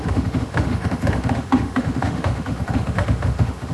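Fingertips of both hands tapping rapidly on a polished tabletop, a quick uneven patter of light taps that stops shortly before the end.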